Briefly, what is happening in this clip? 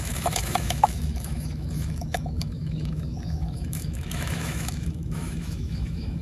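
Scattered light clicks and crinkles of a cut-down plastic bottle being handled, over a steady low hum.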